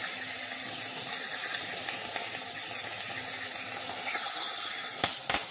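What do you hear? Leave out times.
CNC plasma torch cutting a steel flat bar.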